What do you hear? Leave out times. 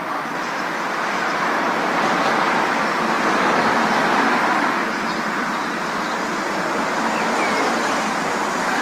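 Outdoor city ambience from a high-rise rooftop: a steady rushing noise of traffic below and wind.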